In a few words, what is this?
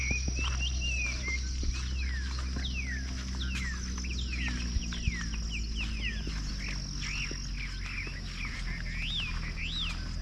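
birds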